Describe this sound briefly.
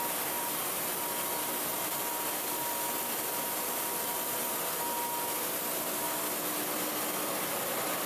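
Sheetfed offset printing press machinery running: a loud, even, blower-like hiss with a steady high hum held above it.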